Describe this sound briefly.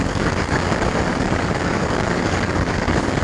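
Electric motor and propeller of a FlyZone Cessna 182 RC model plane running steadily in flight, a steady hum over a rush of wind noise on the onboard camera's microphone.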